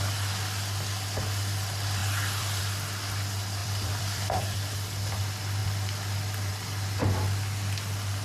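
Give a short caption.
Sambal chili paste sizzling as it fries in a wok and is stirred with a wooden spatula, over a steady low hum.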